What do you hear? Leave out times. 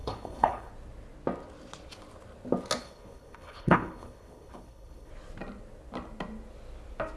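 Hard parts, metal by the sound of it, knocking and clinking as they are handled and set down, in about a dozen irregular taps.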